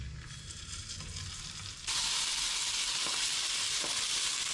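Raw bonito fillets frying in a little oil in a pan, sizzling. The sizzle is faint at first, then jumps to a loud, even sizzle about two seconds in, with a few small pops.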